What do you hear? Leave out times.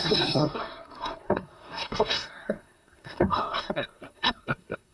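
A loud crash of glass bottles and crockery as a body is slammed into a shelf.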